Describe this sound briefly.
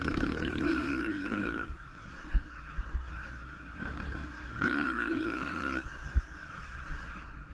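Suzuki motocross bike's engine, heard from a GoPro mounted on the bike, revving up and falling off again and again as it rides the track, with sharp knocks and clatter from the bike over the rough dirt.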